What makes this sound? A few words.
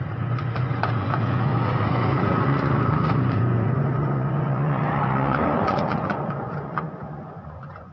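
engine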